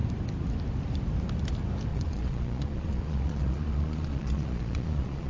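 Ambient soundscape: a low, steady rumble with faint, scattered crackles and ticks over it.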